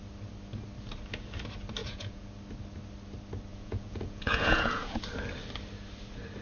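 Small clicks and light scraping of fingers working the tuning knob and the inner dial scale ring of an Icom IC-201 transceiver as the scale is set by hand. A louder rustle comes about halfway through. A steady low hum runs underneath.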